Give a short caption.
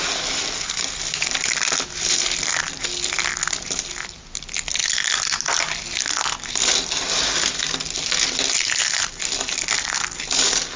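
Dry soap curls crunching and crackling as hands crush them into flakes, in irregular bursts of crisp crunches.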